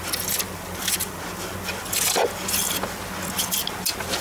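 Kitchen knife cutting and coring a green bell pepper on a wooden cutting board: light scrapes and taps, with one louder knock a little past halfway and a sharp click near the end. A faint steady low hum runs underneath.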